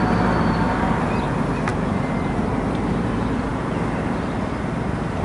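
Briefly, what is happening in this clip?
Steady outdoor background noise with a low rumble, broken by a few faint ticks and brief faint chirps.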